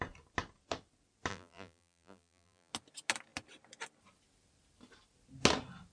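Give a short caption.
Light, irregular clicks and taps as thin cut titanium rods are picked up off a cutting mat and fitted into holes in a 3D-printed plastic part.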